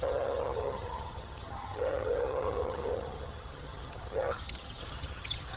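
An animal calling in the background in three low, steady notes: a short one, a longer one, then a very brief one.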